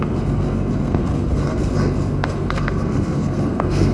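Chalk writing on a chalkboard: scratchy strokes with several short sharp taps in the second half, over a steady low hum.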